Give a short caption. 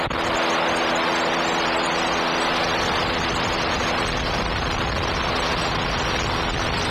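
Steady, loud engine drone of a tour craft, with wind rushing over the microphone.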